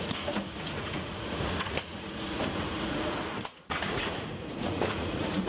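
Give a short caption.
Automated cress packing machine running: conveyor belts and a gripper moving rows of cress punnets into cartons.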